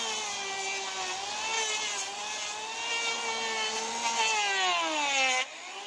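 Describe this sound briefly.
Electric hand wood planer cutting an overgrown draft horse's hoof wall.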